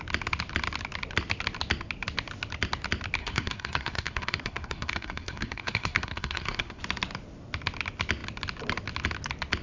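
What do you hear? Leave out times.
Fast typing on an Akko PC75B Plus mechanical keyboard with a polycarbonate case, played as a typing sound test: a steady stream of keystroke clacks.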